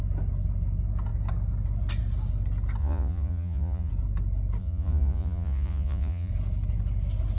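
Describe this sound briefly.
A 1972 Dodge Charger's engine running steadily, heard from inside the cabin as a loud, even low rumble with no revving.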